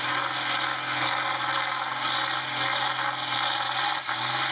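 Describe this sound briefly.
Farm tractor's diesel engine running hard under full load while dragging a weight-transfer sled through mud at a tractor pull.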